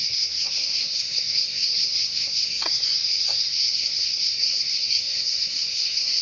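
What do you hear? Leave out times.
Chorus of cicadas making a steady, high-pitched, rapidly pulsing buzz, with a few faint short clicks over it.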